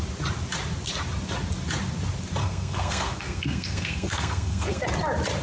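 Mule's hooves on soft arena dirt as she trots on the lunge line: a run of irregular, soft footfalls over a steady low rumble.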